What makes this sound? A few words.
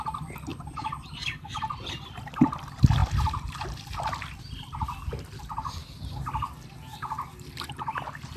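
bird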